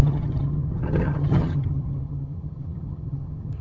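Low, steady road and engine rumble heard inside a moving car's cabin, swelling briefly about one and a half seconds in, then fading down over the last two seconds.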